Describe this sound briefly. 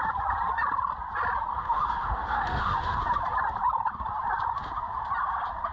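A large flock of white domestic turkeys calling all at once, a dense, constant chatter of overlapping calls with no pause.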